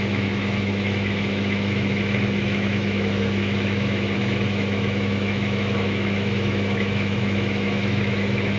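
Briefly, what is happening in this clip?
Daewoo DWD-FT1013 front-loading washing machine running in its service test mode with the door open, the motor turning the empty drum at a steady speed. It makes an even, unchanging hum with a steady low tone.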